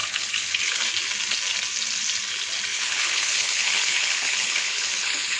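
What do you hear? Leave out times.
Chopped shallots sizzling in hot oil in a nonstick frying pan as they are stirred with a wooden spatula, with a few sharp crackles and a steady hiss that slowly softens.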